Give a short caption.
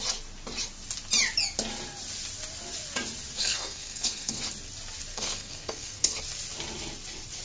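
Steel spatula stirring and scraping onions and spice masala in a metal kadai, with hot oil sizzling; a run of short metal-on-metal scrapes and clicks.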